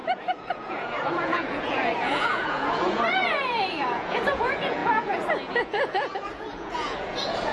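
Overlapping chatter of several voices, among them high young girls' voices, with the general hubbub of a busy restaurant dining room.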